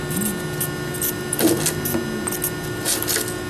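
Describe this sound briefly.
Irregular metal clinks, taps and knocks from hand tools working on an antique Ford Model TT cast-iron screw jack.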